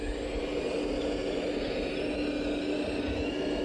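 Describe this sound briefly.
Model RC hydraulic excavator at work.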